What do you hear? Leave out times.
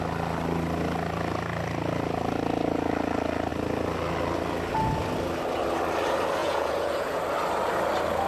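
Bell 407 helicopter lifting off and flying away: its single turbine and four-blade rotor running loud and steady.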